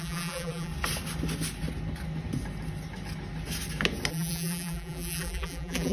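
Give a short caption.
A sheet of A4 paper being folded in half lengthwise and creased flat by hand: faint rustling and sliding of hands over paper, with a few soft taps.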